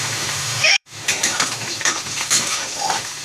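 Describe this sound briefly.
Sliced teasle gourd and potato pieces frying in hot oil in a kadai, sizzling steadily, while a metal spatula stirs and scrapes them, with scattered clicks against the pan.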